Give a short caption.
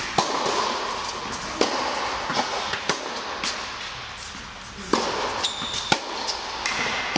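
Tennis rally in a large indoor hall.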